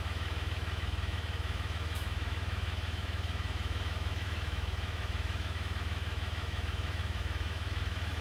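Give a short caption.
Farm tractor engine idling steadily.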